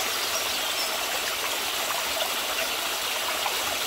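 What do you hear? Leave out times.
Steady, faint rush of a small forest stream running over stones.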